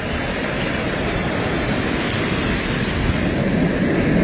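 Sea surf breaking and washing against a rocky shore, a steady rushing mixed with wind on the microphone.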